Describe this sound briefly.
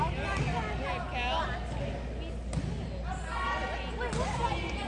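Volleyball being hit and bouncing on a gym floor during a rally, with players' and spectators' voices throughout.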